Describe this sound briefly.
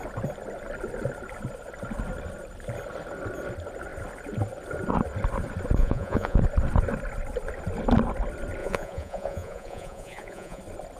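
Muffled water heard underwater through an action camera's waterproof housing: a steady wash of moving water.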